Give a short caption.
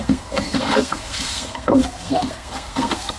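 Long thin wooden rolling pin rolling out flatbread dough on a round wooden board: rubbing strokes with sharp wooden knocks and clacks.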